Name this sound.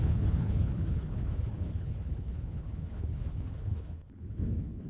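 rumble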